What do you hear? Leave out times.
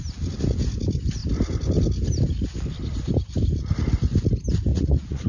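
Gloved hands digging and tearing at soil and grass roots, a continuous irregular scraping and crackling of earth and turf being pulled apart.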